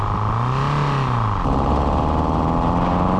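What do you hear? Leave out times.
Toyota Starlet four-cylinder engine breathing through individual throttle bodies under load on the road.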